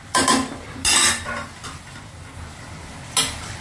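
A metal spoon clanking and scraping against a stainless-steel pressure cooker pot as chicken masala is stirred. There are several sharp clinks in the first second and a half and one more near the end.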